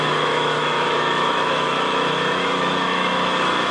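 Diesel generator running, a loud, even machine drone with a steady hum that does not change.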